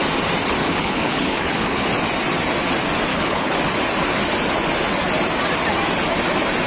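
Steady, even rush of flowing water from the falls and its stream.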